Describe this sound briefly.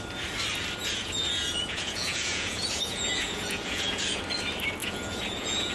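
Small songbirds chirping over and over, many short high chirps overlapping, with scattered sharp clicks.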